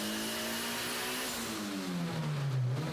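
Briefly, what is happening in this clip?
Turbocharged Honda B18 non-VTEC four-cylinder on a hub dyno making a full-throttle pull.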